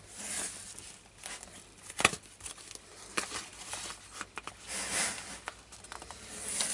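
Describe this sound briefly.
Fabric cover of a Kevlar body-armour panel being cut with a knife and torn open by hand, in a run of irregular tearing and rustling strokes, with crinkling of the plastic-wrapped layers inside.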